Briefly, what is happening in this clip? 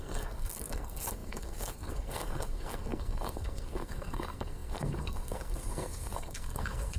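Close-up chewing of Lao-style green papaya salad: wet chewing broken by many short, sharp crunches.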